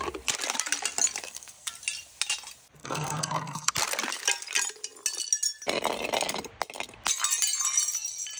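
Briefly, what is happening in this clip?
Glass bottles and jars smashing on concrete steps.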